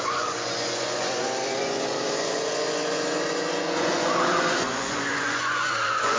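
Several two-stroke racing kart engines at full throttle, overlapping, their pitch rising as the karts accelerate out of a corner. The loudest pass comes about four and a half seconds in.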